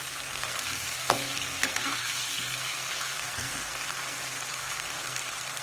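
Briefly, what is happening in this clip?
Red and green chilies frying in hot oil in a wok: a steady sizzle, with a few sharp clinks of a metal spatula against the wok as they are stirred. The chilies were slit open beforehand so trapped air does not make them burst in the oil.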